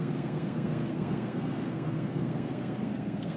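A fishing boat's engine running steadily, heard on board as a constant low drone that does not change in pitch.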